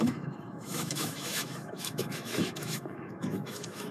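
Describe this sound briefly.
Close knocks and rustling.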